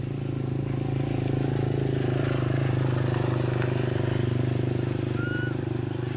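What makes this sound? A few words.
vehicle engine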